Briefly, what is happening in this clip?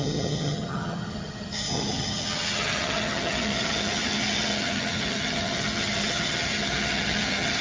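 Steady, loud drone of a warship's onboard machinery running, with a constant low hum and a higher whine over an even rushing noise.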